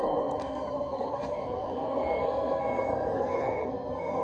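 A 1/14-scale Komatsu WA470 RC wheel loader reversing. Its reversing beeper starts about one and a half seconds in and sounds about five short, evenly spaced beeps over a steady running noise from the model.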